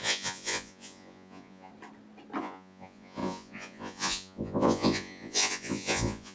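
Trading cards and their plastic holders and wrappers being handled on a tabletop: scattered rustling, crinkling and light clicks, busiest about four and a half to five and a half seconds in, over a faint steady electrical hum.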